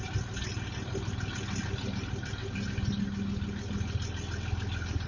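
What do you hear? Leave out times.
Historic Breda ALn 556 diesel railcar under way at low speed: the diesel engine drones steadily under load, mixed with wheel and rail running noise and wind rushing past the open window.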